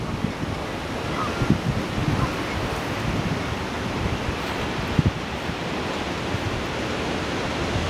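Hurricane Sandy's storm wind blowing steadily across open floodwater, with a few low gusts buffeting the microphone.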